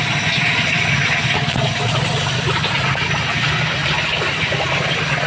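A small motor running with a steady low hum, and a single sharp click about one and a half seconds in.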